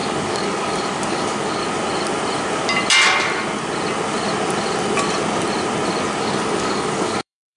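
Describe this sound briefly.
Hair dryer blowing air into a brake drum forge's wood fire: a steady rushing blower noise with a faint motor hum.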